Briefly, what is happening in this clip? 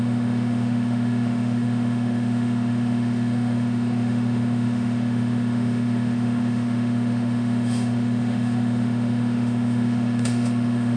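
Over-the-range microwave oven running mid-cook with a steady low hum, heating a steak.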